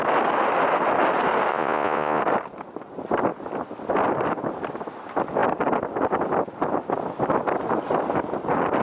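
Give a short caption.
Strong wind buffeting the microphone.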